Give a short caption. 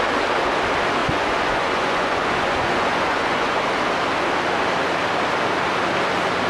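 Hatchet chopping wood.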